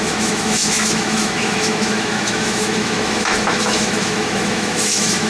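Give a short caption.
Steady low hum of an indoor room, like kitchen equipment or ventilation running.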